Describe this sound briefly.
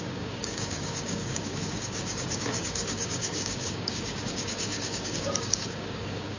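Rapid scratchy rubbing strokes, in stretches, as the dust-fouled key and IR-sensor board of a Samsung LED TV is scrubbed clean; the dust is suspected of causing the TV's fault.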